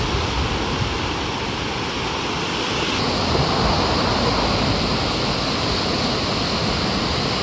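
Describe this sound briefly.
Swollen, fast-flowing floodwater of the Kuma River rushing past, mixed with wind on the microphone: a steady noise that jumps abruptly in loudness and tone several times.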